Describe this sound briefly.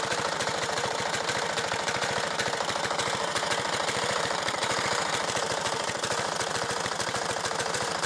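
Small engine of a miniature-railway speeder car running steadily as it travels along the track.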